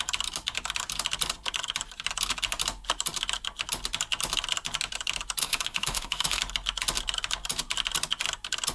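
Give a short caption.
Fast typing on a Deko Fast Action Keyboard with linear Cherry MX Black switches and PBT keycaps.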